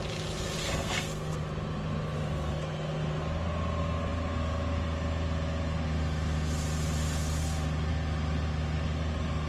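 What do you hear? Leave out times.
Cat 304 mini excavator's diesel engine running steadily under working load while it digs and swings gravel.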